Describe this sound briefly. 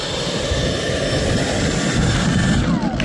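120 mm electric ducted fan of an HSD Jets F-86 Sabre model jet running as it taxis, a steady rushing hiss growing louder.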